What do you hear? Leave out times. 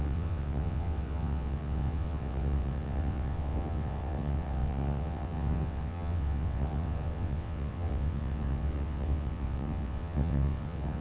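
Running noise of an NIR Class 3000 diesel multiple unit on the move, heard from inside the passenger saloon: a steady low rumble.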